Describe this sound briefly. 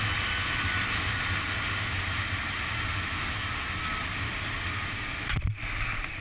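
Zip-line trolley running down the steel cable at high speed, with wind rushing past the camera and a faint pulley whine that slowly falls in pitch; the whole noise fades as the rider slows.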